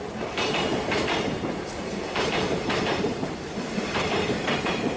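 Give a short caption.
Freight train of container wagons passing close over a level crossing.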